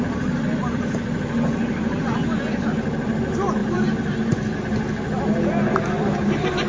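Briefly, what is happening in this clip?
Players' voices calling out across a cricket field over a steady mechanical hum.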